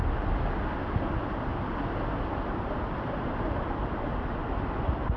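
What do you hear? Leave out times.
Heavy rain falling steadily on a corrugated metal (lámina) sheet roof, a continuous even hiss with a low rumble underneath.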